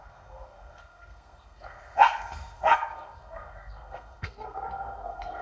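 Dog barking: two loud barks in quick succession about two and a half seconds in, with fainter dog sounds around them.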